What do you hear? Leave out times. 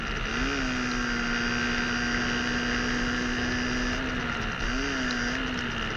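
Moped engine running steadily at high revs under way, with short throttle blips that rise and fall in pitch half a dozen times.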